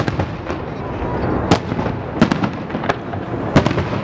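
Aerial firework shells bursting: a string of sharp bangs, roughly one every half second to second, the loudest near the end, over a continuous rumble of further reports.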